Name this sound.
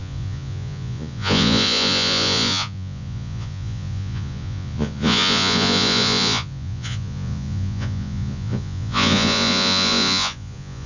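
cordless drill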